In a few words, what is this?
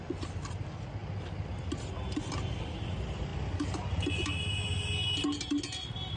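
traffic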